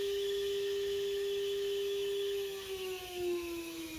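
CNC router spindle running with a steady high whine, then slowing down, its pitch falling gradually from about three seconds in.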